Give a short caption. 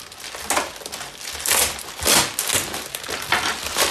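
Bubble wrap and a plastic mailer bag being pulled apart and crumpled by hand: irregular crinkling and crackling.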